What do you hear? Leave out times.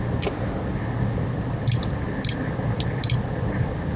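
Computer mouse buttons clicking, about eight short sharp clicks at irregular intervals, over faint room tone.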